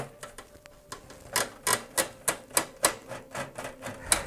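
A quick, irregular run of sharp metallic clicks and taps from a screwdriver working motherboard screws and parts knocking inside a steel computer case, as the motherboard is freed.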